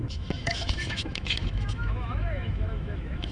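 A handful of sharp knocks and clatters in quick succession about half a second in, over a low rumble, with faint voices after them.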